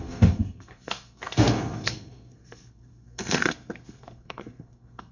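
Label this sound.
flour bag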